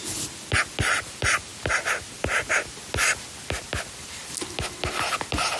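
Stylus writing on a tablet: faint, irregular light taps and short scratching strokes.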